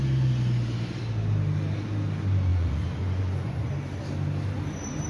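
City street traffic: a motor vehicle's engine giving a steady low hum over general road noise.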